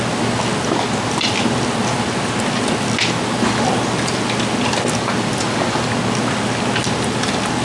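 A dog eating dry dog food off the carpet: a few sharp crunches spread out, the loudest about three seconds in, over a steady low room hum.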